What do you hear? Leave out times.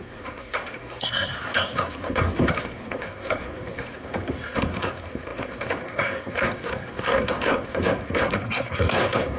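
Nut on the gas pipe above a combi boiler's gas isolation valve being worked loose by hand and tool.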